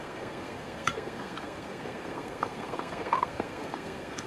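Near-quiet room with faint chewing and a few small clicks and taps, at about a second in and again around three seconds in.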